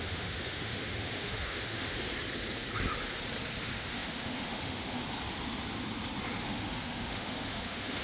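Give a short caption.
Small waterfall splashing down over boulders, a steady rush of water, with a few brief sharper sounds standing out over it.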